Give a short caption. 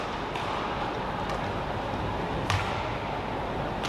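Badminton rally.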